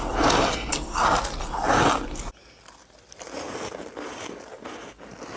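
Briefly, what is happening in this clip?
Close-up biting and chewing of soft, powdery white snowflake ice, in a quick run of irregular crisp crunches.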